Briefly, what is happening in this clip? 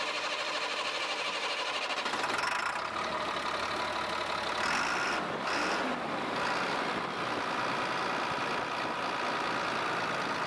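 Caterpillar diesel engine of a 2001 Peterbilt 330 pickup running, its note rising a few times as it is revved and otherwise running steadily.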